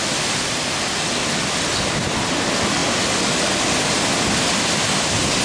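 Typhoon wind and heavy rain: a loud, steady rushing noise.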